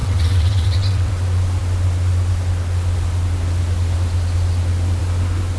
Linköping S, Schweden - Sweden, Stafsäter - bees in the forest
Inside a small forest part nearby the street. The sound of bees accompanied by some rare street traffic and the sound of a plane crossing the sky.
international soundmap - social ambiences and topographic field recordings
23 August 2013, 17:30